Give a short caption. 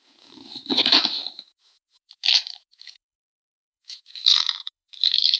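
Parcel packaging, black plastic wrap and a cardboard box, crinkling and rustling as it is handled and pulled open, in irregular bursts with short quiet gaps.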